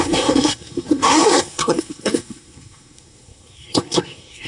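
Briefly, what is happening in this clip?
Steel ladle stirring thin curry gravy in an aluminium kadai.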